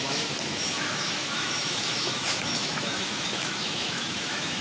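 Outdoor ambience: a steady hiss with faint, short, high chirps of birds scattered through it and a few soft clicks.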